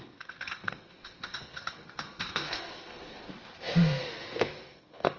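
A quick, irregular run of light clicks and taps that thins out into a few separate sharp clicks near the end.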